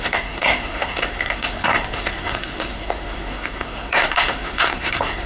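Clear plastic blister packaging crinkling and crackling in the hands as a folding knife is worked out of it: scattered sharp crackles, with more of them in the second half.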